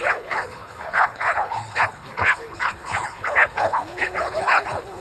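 Pit bull-type dogs barking and yipping in quick short barks, several a second, with a brief whine about four seconds in.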